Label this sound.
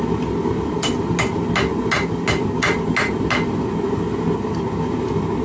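hammer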